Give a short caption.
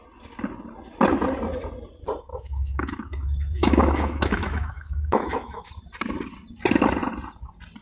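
Tennis balls struck back and forth by rackets in a rally on a clay court.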